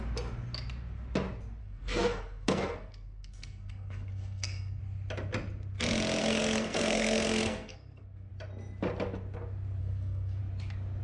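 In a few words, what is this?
power tool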